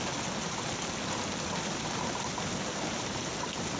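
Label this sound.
rain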